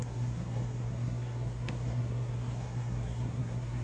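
A steady low mechanical hum, with two faint ticks in the first two seconds.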